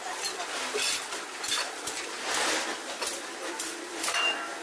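Spoons and forks clinking against plates and dishes as several people eat, in scattered small clicks, with one louder, briefly ringing clink about four seconds in.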